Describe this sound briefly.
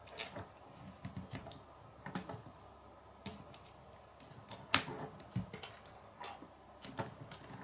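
K'nex plastic rods and connectors clicking as they are handled and snapped together: irregular light clicks.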